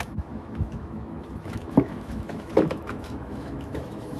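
Scattered knocks and clicks of hard plastic engine-bay parts being handled and fitted, with sharper knocks about two and three seconds in and again near the end.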